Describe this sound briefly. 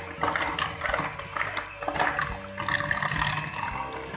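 Electric hand mixer running steadily, its twin beaters whisking a thin liquid batter of egg and sugar in a plastic bowl: a constant motor whine over wet, splashy whisking.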